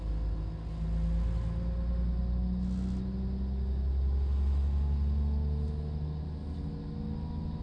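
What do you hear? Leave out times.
Class 172 Turbostar's underfloor diesel engine running under power, heard from inside the carriage over a low rumble.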